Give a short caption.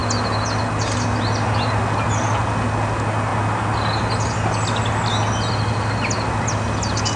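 Birds singing in repeated short chirps.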